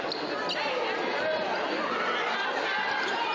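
Basketball being dribbled on a hardwood court, a few sharp bounces over the steady murmur of voices in an arena.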